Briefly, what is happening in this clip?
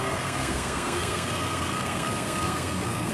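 Diesel locomotive horn sounding a multi-tone chord in three blasts.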